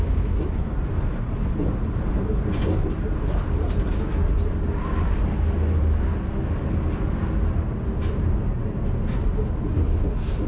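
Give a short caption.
Running noise inside a Mitsubishi 1000 Series suspended monorail car travelling between stations: a steady low rumble with a few light clicks and knocks scattered through it.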